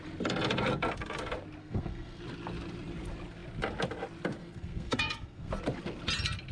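Small boat under way: its outboard motor gives a steady low hum, with wind on the microphone and irregular knocks and thumps throughout.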